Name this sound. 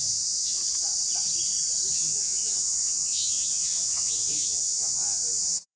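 insects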